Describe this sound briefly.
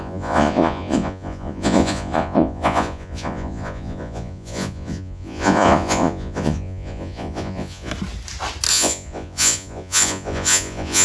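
Hand ratchet wrench clicking as it tightens the nuts on the carburetor adapter studs. Scattered clicks and scrapes come first.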